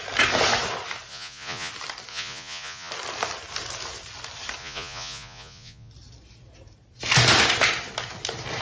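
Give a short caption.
Glitter-coated gym chalk blocks being crushed and crumbled by hand, in loud crunching, crackling bursts.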